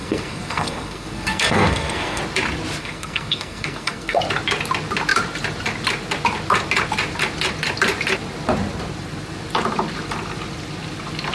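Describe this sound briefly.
A utensil whisking eggs in a plastic mixing bowl.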